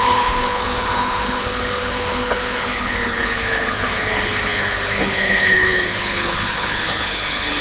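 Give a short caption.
CNC router spindle whining steadily at about 14,000 RPM, with loud bursts of cutting noise as a ripping cutter ploughs full depth through 18 mm plywood.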